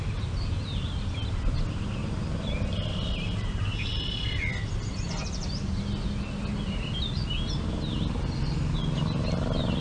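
Several small birds singing in the background: scattered short chirps and whistles that rise and fall, and a quick high trill about halfway through. Beneath them is a steady low rumble.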